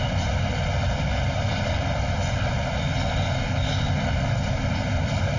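Steady background noise, a low rumble with faint hiss, unchanging throughout.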